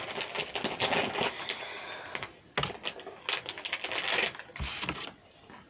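Crinkling and rustling of gift bags and paper being rummaged through by hand: a quick, irregular run of crackles and clicks that stops about five seconds in.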